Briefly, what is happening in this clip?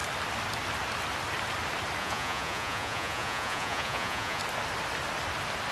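Soft, steady rain falling on a pond's surface and on the grass and bushes around it.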